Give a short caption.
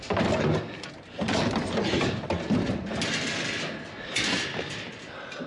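A bicycle being pushed and wedged onto a scrap-laden wire-mesh cage trailer.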